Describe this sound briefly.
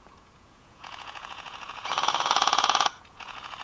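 Airsoft rifles firing fully automatic bursts, each a rapid run of clicks.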